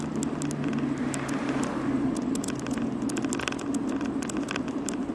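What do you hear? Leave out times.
Road and wind noise picked up by a camera mounted on a moving bicycle.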